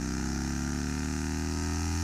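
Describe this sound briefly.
Harley-Davidson 107 cubic inch Milwaukee-Eight V-twin, fitted with a bolt-in Red Shift 468 cam and a D&D Billet Cat exhaust, running loud on a chassis dyno. Its pitch steps a few times early on.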